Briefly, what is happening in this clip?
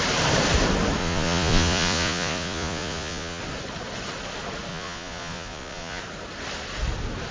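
Sea waves washing in and breaking against rocks.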